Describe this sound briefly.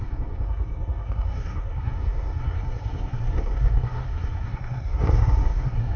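Royal Enfield 650 twin motorcycle engine idling steadily.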